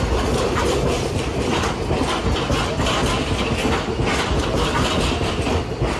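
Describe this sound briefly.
Hiroden articulated streetcar running past, a low rumble with its steel wheels clacking and knocking over the rail joints and points.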